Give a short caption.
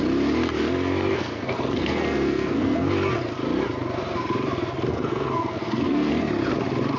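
Kawasaki KLX dirt bike's single-cylinder four-stroke engine revving up and down again and again as it is worked over rough single track, with a few sharp knocks and clatter from the bike.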